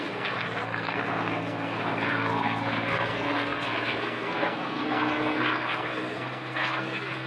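North American P-51D Mustang in flight overhead, its Packard Merlin V12 engine and propeller running steadily with a deep drone.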